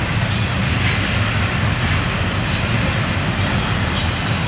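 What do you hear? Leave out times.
Intermodal freight train's double-stack container cars and trailer flatcars rolling past, steady rumble of steel wheels on the rails with scattered clicks.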